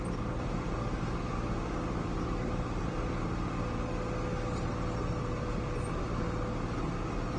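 Diesel engine of a tractor or loader running steadily under way, heard from inside the cab as a constant loud drone.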